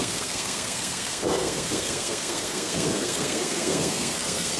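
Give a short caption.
Steady heavy rain with thunder rolling through it.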